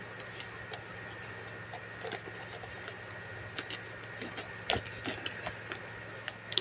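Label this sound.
doll handling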